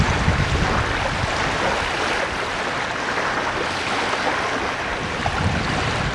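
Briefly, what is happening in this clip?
Wind buffeting the microphone over a steady hiss of wind and choppy lake water.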